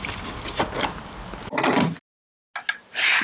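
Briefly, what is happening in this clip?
Handling noise from a Toyota MR2 seatbelt inertia reel being worked loose from the car's interior: rustling, small clicks and knocks.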